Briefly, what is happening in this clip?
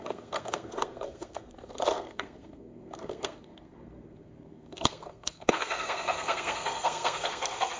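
Hard plastic toy train being handled and turned over: scattered clicks and knocks of plastic parts.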